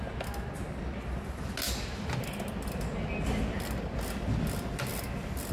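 Ratchet wrench and metal tool clicks and clinks as bolts on an engine's throttle body are worked loose, with a sharp click about one and a half seconds in and a heavier knock near the end.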